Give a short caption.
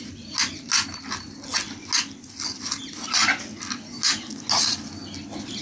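A metal spoon stirring a wet salad of soaked moong dal and chopped vegetables in a bowl, clinking against the bowl in irregular sharp taps.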